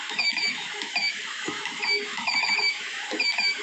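Keypad of an Essae SI-810PR receipt-printing scale beeping with each key press: a string of short, high beeps, irregularly spaced, with faint key clicks, as a PLU number is typed in and corrected.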